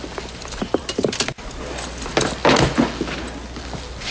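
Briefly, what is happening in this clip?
A man screaming as he falls from a high window.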